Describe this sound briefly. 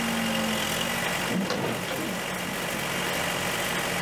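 Case 580L backhoe's four-cylinder diesel engine idling steadily.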